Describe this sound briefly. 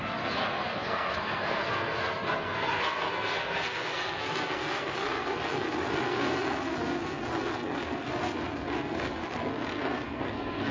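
Single-engine F-16 fighter jet flying a display pass with smoke on: a loud, steady jet-engine roar whose tone sweeps and shifts as the aircraft passes and climbs away.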